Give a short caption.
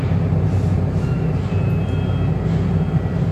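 Steady low machine hum at an even level.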